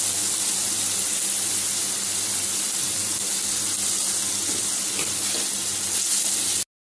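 Spice masala frying in hot oil in an aluminium kadai, a steady sizzle. There is a brief louder rush about six seconds in, then the sound breaks off for a moment and comes back much quieter.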